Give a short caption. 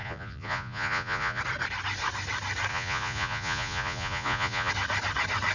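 Scouring sponge scrubbed fast and hard over a painted metal part of an old hydraulic jack in a basin of water: rapid rubbing strokes with splashing.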